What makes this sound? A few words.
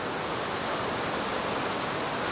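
waterfall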